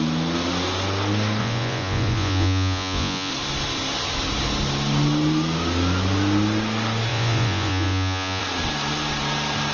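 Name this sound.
car engine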